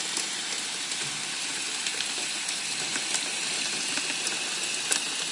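Heavy rain falling in a steady hiss, with a few sharp ticks of single drops.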